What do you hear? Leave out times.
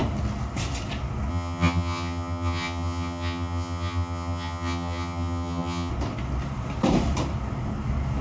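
Plastic clothes hangers clicking and clattering as a bundle is handled and pulled from a cardboard box. There are scattered knocks throughout.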